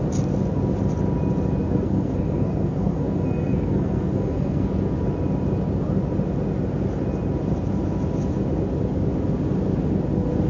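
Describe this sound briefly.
A ship's engines running with a steady low drone as the car ferry gets under way.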